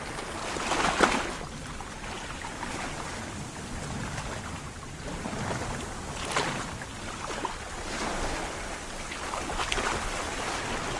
Soundscape by the sea in an area with a kind of ravine. The wind blows a little and hear the sea moved.
Paisatge sonor a la vora del mar en una zona amb una espècie de canyigueral. El vent bufa una mica i el mar d'escolta alterat.
Paisaje sonoro al lado del mar en una zona con una especie de cañada. El viento sopla un poco y el mar se escucha movido.
Sigtuna, Sweden, 12 August, 14:00